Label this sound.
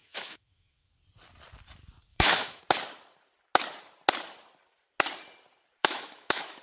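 pistol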